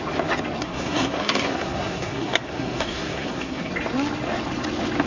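Bubble wrap and plastic packaging crinkling and crackling as wrapped parts are handled and lifted out of a cardboard box. Under it, a steady rush of running water from a garden pond.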